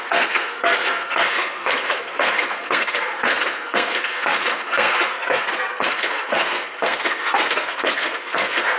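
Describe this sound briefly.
Crawler-mounted piling rig's hammer driving a pile into the ground.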